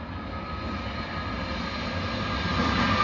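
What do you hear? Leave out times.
Freight train rolling through the station.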